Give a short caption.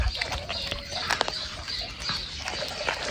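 A cat chewing on a piece of raw fish: faint, irregular wet clicks and smacks.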